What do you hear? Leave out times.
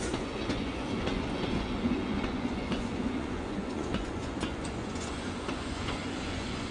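Train of the Fichtelbergbahn narrow-gauge railway rolling along the track, a steady rumble with wheels clicking over the rail joints.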